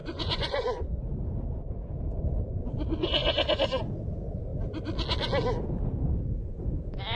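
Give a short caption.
Long-tailed goral calling.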